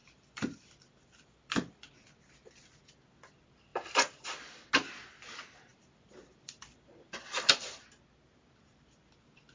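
Trading cards and their packaging being handled by hand: two sharp clicks about a half and one and a half seconds in, then short bursts of rustling and sliding in the middle and near the end.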